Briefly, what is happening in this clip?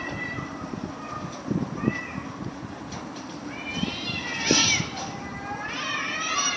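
Cat meowing and yowling: about five drawn-out calls that rise and fall in pitch.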